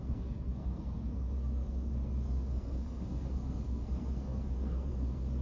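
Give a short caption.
Steady low road and engine rumble of a car driving through a road tunnel, heard from inside the car.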